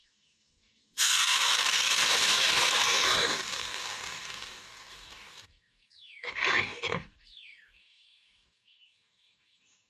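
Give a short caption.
Semolina (rava) batter poured into hot oil in a nonstick frying pan.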